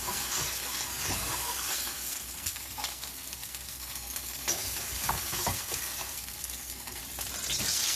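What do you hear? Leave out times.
Flour pancake frying in oil in a stainless steel pan: a steady sizzle with scattered clinks and knocks of utensils and the pan lid.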